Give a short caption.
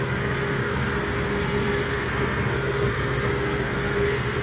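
Steady machinery drone with a constant mid-pitched hum riding on it: fairground machinery running, such as a generator or a ride's power unit.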